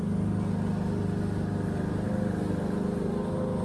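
Lawn mower engine running steadily, a low, even drone with no change in pitch or loudness.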